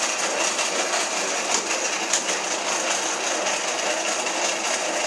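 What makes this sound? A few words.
gear model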